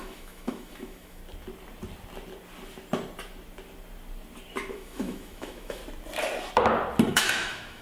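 A clear plastic bucket with a snap-on lid is handled over a wooden table. Scattered light taps and knocks come first. About two-thirds of the way in there is a louder crackling plastic clatter lasting about a second, as the lid comes off and the bucket is set down.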